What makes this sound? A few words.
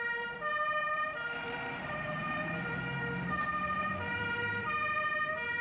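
fire engine siren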